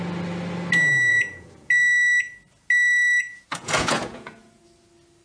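Microwave oven running with a steady hum that winds down as its cycle ends, then three half-second beeps about a second apart signalling the timer is done. A loud clunk of the door being opened follows about three and a half seconds in.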